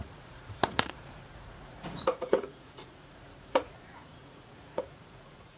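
A handful of light, scattered clinks and taps of a spoon against a stainless-steel mixer-grinder jar while ground paste is scraped out of it.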